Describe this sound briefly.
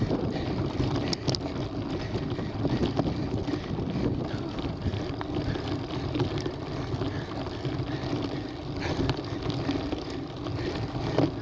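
Mountain bike ridden over a loose, rocky dirt trail: tyres crunching on gravel, with frequent sharp clicks and rattles from the bike and stones, and wind on the microphone.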